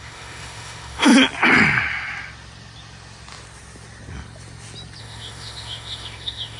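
A person sneezing once, loudly, about a second in, a short catch followed by a noisy burst that trails off. Through the second half, small birds chirp in quick high runs over faint outdoor background noise.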